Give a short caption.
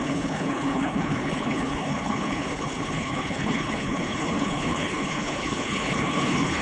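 Madrid Metro 8000-series train running through an underground station without stopping.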